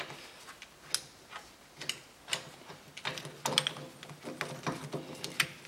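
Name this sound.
ratchet wrench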